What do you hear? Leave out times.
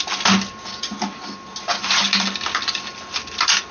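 Light clicks and taps of small plastic and metal parts being handled on an RC truck's chassis.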